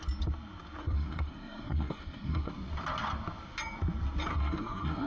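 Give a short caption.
Knocks, bumps and rattles of a driver climbing out of a dirt-track race car's cockpit and swinging open its metal side door panel. Under them, an engine runs nearby, its pitch rising and falling again and again.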